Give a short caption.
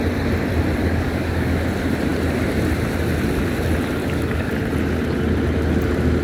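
Steady low rumble of wind and sea at the shoreline, with a faint steady hum running underneath.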